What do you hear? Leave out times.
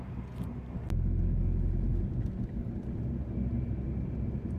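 Road and engine noise inside a moving Mazda's cabin: a steady low rumble.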